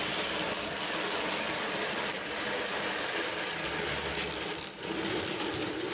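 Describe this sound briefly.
Model Terrier tank locomotive hauling a rake of coal trucks along the layout.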